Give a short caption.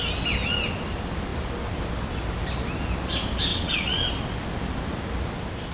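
Birds calling in the mangrove.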